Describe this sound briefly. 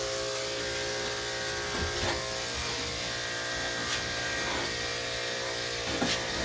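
Electric dog grooming clippers running steadily while shaving a dog's coat.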